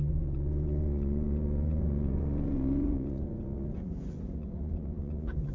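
Jeep Wrangler engine heard from inside the cabin, accelerating with its pitch climbing for about three and a half seconds, then easing off, over a steady low road rumble.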